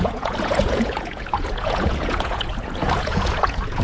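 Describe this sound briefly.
Double-bladed kayak paddle strokes in lake water: the blade dipping and pulling, with small splashes and drips, over a low steady rumble.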